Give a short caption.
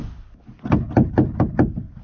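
Hammer driving nails into pine framing studs.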